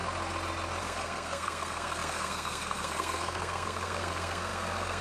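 Two-stroke chainsaw idling steadily.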